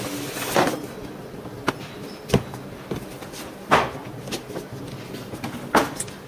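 Packaging being handled in an unboxing: about five sharp knocks and taps spread over several seconds, the loudest about a second in, with faint rustling between them.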